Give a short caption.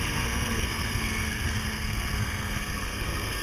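Motorcycle engine running under way, with wind rushing over the mic.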